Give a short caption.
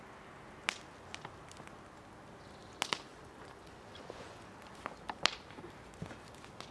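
Small wood fire crackling, with sharp pops at irregular intervals, some of them loud.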